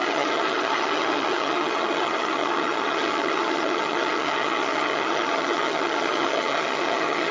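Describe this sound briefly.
Blue-flame hand torch on a fuel cylinder burning with a steady hiss while small steel rifle parts are warmed in its flame.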